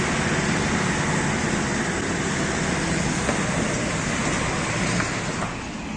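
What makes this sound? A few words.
vehicle engine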